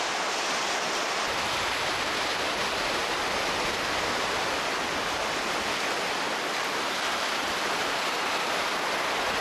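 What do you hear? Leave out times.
Small ocean waves breaking and washing over the sand in shallow water: a steady hiss of surf that swells louder several times as waves come in.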